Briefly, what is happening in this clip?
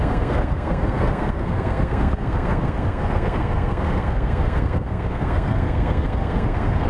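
Wind buffeting the microphone of a helmet camera on a motorcycle moving at road speed, a steady low rumble of wind and road noise.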